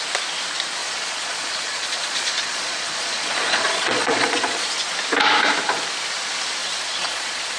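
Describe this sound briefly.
A steady rushing noise like running water, with scattered faint clicks.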